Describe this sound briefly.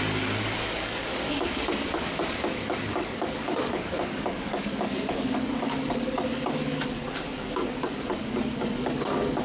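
Large knife chopping grilled kokoreç on a wooden cutting board.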